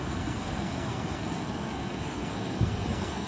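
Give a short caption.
River in flood rushing past as a steady hiss of water, with wind buffeting the microphone in irregular low gusts.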